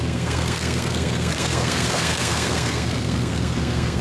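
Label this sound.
waves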